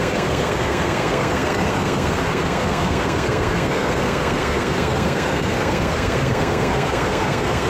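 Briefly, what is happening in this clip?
Water pouring over a small stone weir on a brook, a steady rushing.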